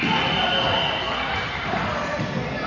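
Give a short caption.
Children and spectators talking and calling out in an echoing gym during a youth basketball game, with a ball bouncing on the hardwood.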